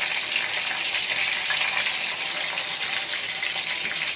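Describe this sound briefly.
Fish frying in hot oil in a wok.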